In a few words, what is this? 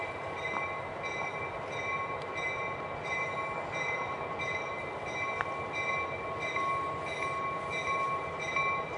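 crossing bell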